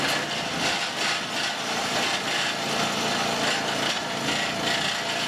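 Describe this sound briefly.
Small gas engine of a 25-ton hydraulic log splitter running steadily, its note stepping down and back up several times.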